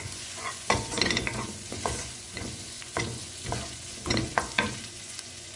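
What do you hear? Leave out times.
Wooden spatula stirring sliced onions and garlic frying in oil in a nonstick wok: irregular scrapes and taps against the pan over a steady sizzle.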